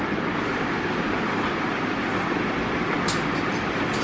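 Chalk being drawn across a blackboard in a few short scratchy strokes, about one a second, as the lines of a hexagon are drawn. A steady background noise runs underneath.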